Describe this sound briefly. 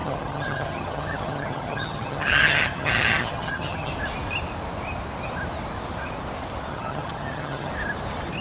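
Black-winged stilts calling.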